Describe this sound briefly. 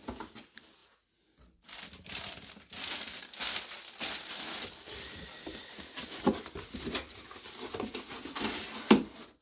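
Packaging and clothing rustling and crinkling as garments are handled, unfolded and set aside.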